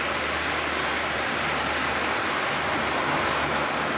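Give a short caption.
Small outboard motor running steadily, driving an inflatable boat across the water, with water rushing and splashing along the hull.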